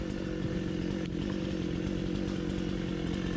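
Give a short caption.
Stihl MS 261 two-stroke chainsaw cutting into a tree trunk at full throttle.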